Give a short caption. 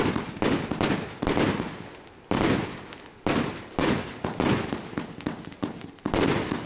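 Funke Yggdrasil 100-shot fireworks battery firing.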